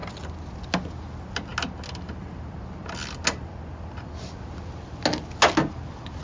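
A series of sharp plastic clicks and knocks as a truck headlight assembly and its wiring connector are handled and pushed into place, the loudest knocks near the end, over a steady low hum.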